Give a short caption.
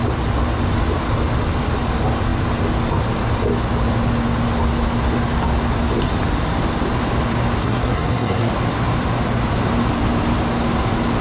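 Steady low mechanical hum and rumble.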